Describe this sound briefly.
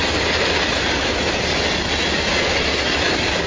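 Cars of a passing mixed freight train rolling by close at steady speed: a continuous rumble and clatter of steel wheels on the rails, with a faint high squeal from the wheels.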